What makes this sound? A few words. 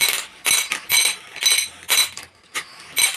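marbles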